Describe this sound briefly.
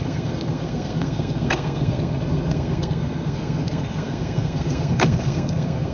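A small fishing boat's motor idles steadily, with water washing against the hull.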